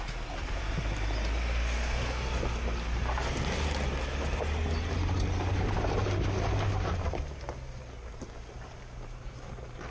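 Ford Ranger Raptor pickup's engine running at low speed as it crawls past over a rocky dirt track. It is loudest about five and a half seconds in, when the truck is close, then fades as it pulls away, with stones crunching and cracking under the tyres throughout.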